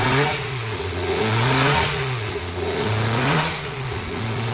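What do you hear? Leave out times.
Austin-Healey Sprite race car's four-cylinder engine running from a cold start.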